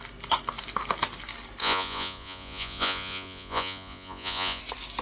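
Plastic shrink wrap being torn and peeled off a trading-card box, crinkling irregularly, with a few sharper crackles about one and a half, two and a half and three and a half seconds in.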